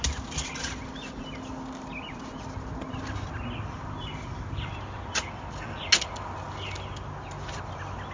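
Birds, chickens among them, calling faintly, broken by four sharp knocks, the loudest a little after the middle.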